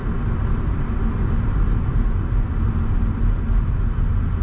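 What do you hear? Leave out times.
Car driving on a road.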